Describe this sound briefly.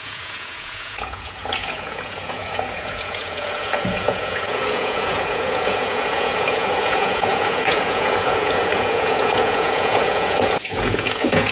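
Chicken pieces sizzling and bubbling in a deep fryer's hot oil, with metal tongs clicking against the wire mesh basket as they are moved around.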